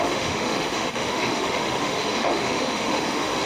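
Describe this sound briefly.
Steady background hum and hiss.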